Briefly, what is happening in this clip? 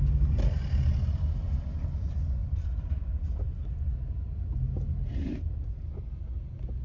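Car engine and road rumble heard from inside the cabin while driving slowly.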